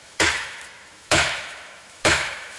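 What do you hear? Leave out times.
Fiskars 28-inch chopping axe deliberately overstruck against a hardwood tree trunk, so its polymer handle just behind the head hits the wood.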